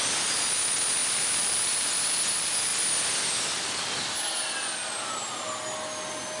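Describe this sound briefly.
Model jet turbine in a BVM Super Bandit running on the ground during an engine test run.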